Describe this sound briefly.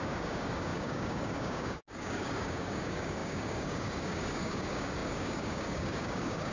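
Floodwater rushing.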